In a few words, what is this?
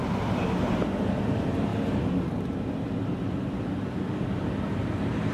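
car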